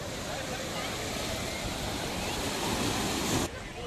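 Sea surf breaking and washing up a sand beach, a steady rushing noise. It cuts off abruptly near the end.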